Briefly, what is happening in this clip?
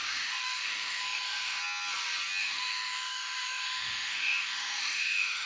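Battery-powered electric hair clippers buzzing steadily as they cut through thick hair, the motor seeming to slow a little each time the blades meet the hair, which the user wonders is a sign it needs charging.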